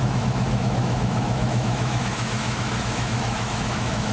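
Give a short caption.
SUV engine heard from inside the cabin while driving slowly through town, with tyre hiss from the wet road.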